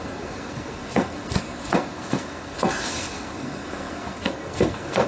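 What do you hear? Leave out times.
Kitchen knife chopping an onion on a plastic cutting board.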